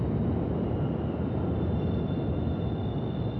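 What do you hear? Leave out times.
New York City subway train rolling slowly into the terminal platform.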